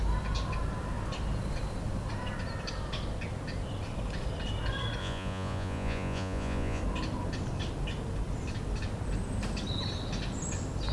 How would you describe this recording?
Little Egrets and Herons nest on the Island. The Egrets make the strange, deep, wobbling gurgling sounds. The rhythmic call is Heron chicks in the nest. Recorded with a Roland R-07.